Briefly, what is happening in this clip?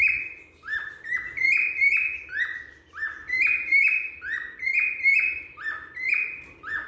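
Grey cockatiel calling.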